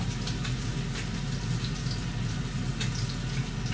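Food sizzling in a frying pan: a steady hiss with scattered crackling pops, over a steady low hum.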